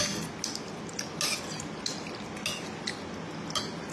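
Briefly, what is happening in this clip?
Metal spoon clinking and scraping against a ceramic bowl of noodle soup as the food is stirred and scooped.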